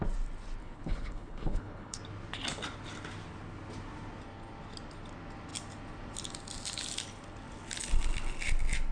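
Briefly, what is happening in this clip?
Kitchen clatter during meal prep: dishes, pots and utensils knocking and clinking irregularly.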